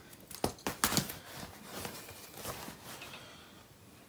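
Handling noise from a leather-strapped replica championship belt with metal plates being turned over on a blanket: a few sharp clicks and knocks in the first second or so, then quieter rustling.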